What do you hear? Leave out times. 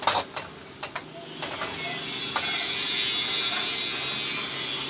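Stir-frying in a stainless-steel wok.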